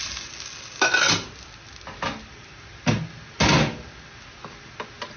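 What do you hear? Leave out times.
Long green beans sizzling in a hot stainless-steel pot as they are stirred with a wooden spatula.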